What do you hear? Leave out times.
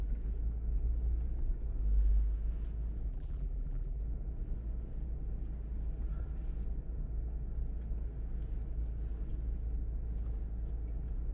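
Jeep engine running with a steady low rumble, with scattered small knocks and clicks.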